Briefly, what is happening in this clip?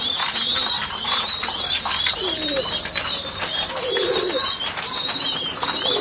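Pigeons in a loft: a continuous run of rapid, high-pitched squeaks, the begging calls of squabs being fed beak-to-beak by their parents.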